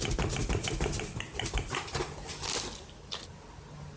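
Rapid, irregular clicking and rattling of objects being handled and set down on a table, with one sharper click a little before the end.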